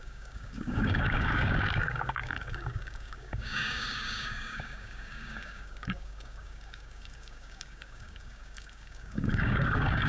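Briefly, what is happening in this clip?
Scuba diver's regulator breathing heard underwater.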